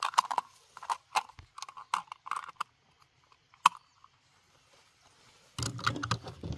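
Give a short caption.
Handling noise: scattered small sharp clicks and light rattles.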